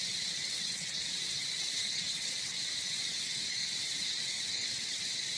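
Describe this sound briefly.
A steady, unbroken chorus of insects.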